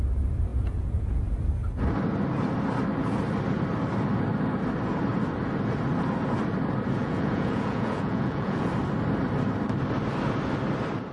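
Steady road and wind noise inside a moving car. It starts as a deep rumble and changes abruptly about two seconds in to a broader, even rushing.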